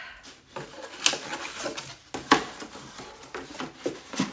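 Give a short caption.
Cardboard boxes and packaging being handled: irregular rustling and scraping broken by sharp knocks and thumps.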